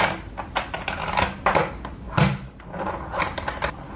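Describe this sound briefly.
Small magnetic balls clicking and clacking together as strands are snapped side by side into a flat sheet, with short rubs as the beads slide over the tabletop.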